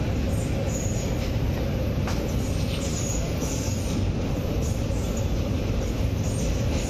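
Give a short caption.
Passenger train running on the track, a steady loud rumble of wheels and coach heard from inside the carriage, with short high wheel squeals now and then.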